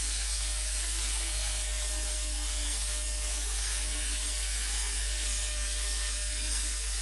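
Home-built RC model hovercraft running, its lift and thrust fans whirring at a steady pitch with a continuous low rumble.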